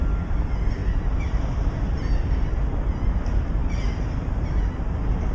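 A steady low rumble of wind on the microphone, with short bird calls several times over it.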